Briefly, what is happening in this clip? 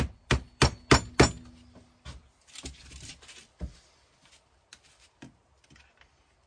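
Tapping on a wedge to break a seized ATV brake pad loose.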